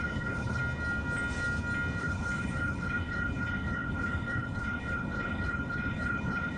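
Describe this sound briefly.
Train rolling through a street grade crossing with a steady low rumble of wheels on rail, while the crossing's warning bell rings without a break as a steady high tone.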